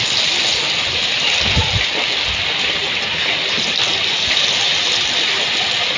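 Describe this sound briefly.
Batter-coated eggplant slices sizzling steadily in hot oil in a metal kadai.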